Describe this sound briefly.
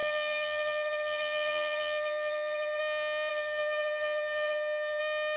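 Football commentator's drawn-out goal cry, "goooool", shouted as one unbroken, loud, steady high note.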